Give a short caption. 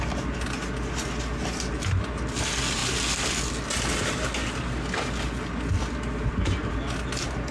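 Sealed baseball card packs and their box being handled and opened: wrappers crinkling and tearing.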